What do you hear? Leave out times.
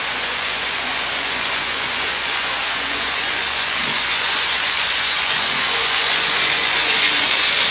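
HO scale model trains running on the layout.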